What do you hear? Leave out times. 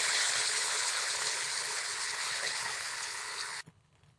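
Oil sizzling in a pan as garlic, green chillies, ginger and red chilli flakes fry.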